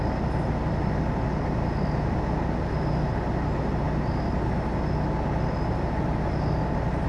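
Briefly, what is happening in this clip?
John Deere 9500 combine's diesel engine and machinery running steadily as a deep, even drone.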